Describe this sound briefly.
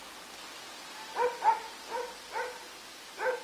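A dog barking.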